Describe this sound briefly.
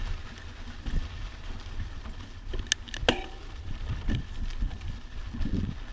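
Wind buffeting the camera microphone and the rattle of a mountain bike riding over a rocky dirt trail.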